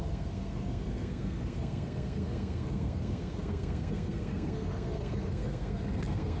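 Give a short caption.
Bangkok Yellow Line rubber-tyred monorail train running along its elevated guideway, heard from inside the car as a steady low rumble with a faint hum.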